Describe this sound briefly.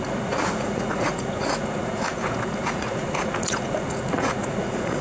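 Close-miked chewing of chicken biryani.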